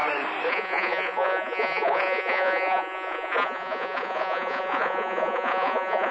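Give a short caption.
CB radio receiving long-distance skip on channel 28: voices through the receiver's speaker, hard to make out, with steady whistle tones running under them.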